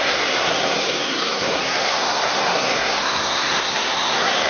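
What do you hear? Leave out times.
Pressure washer running steadily, a constant mechanical hum under the hiss of its high-pressure water jet blasting into wet soil and grass.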